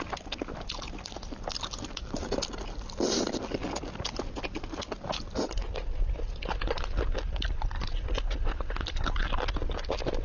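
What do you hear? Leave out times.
Close-miked eating sounds: a person chewing and biting food.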